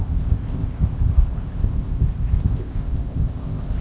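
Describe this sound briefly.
Wind buffeting the microphone in a steady low rumble, over water rushing and splashing along the hull of a sailboat under way.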